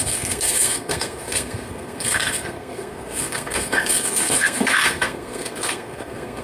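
A pet dog whining in several short, irregular bursts.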